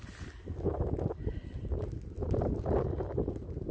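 Wind buffeting the microphone outdoors, a steady low rumble with irregular gusts and soft thumps.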